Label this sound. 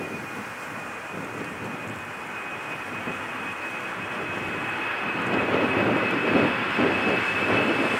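jet airliner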